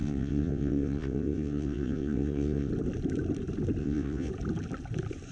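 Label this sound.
scuba bubbles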